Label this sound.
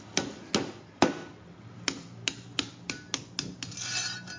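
kitchen utensil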